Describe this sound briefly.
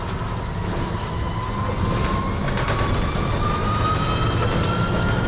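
MAN Lion's City Hybrid bus heard from inside, its electric drive whining.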